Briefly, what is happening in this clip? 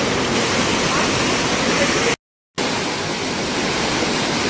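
Mountain stream cascading down a rocky waterfall.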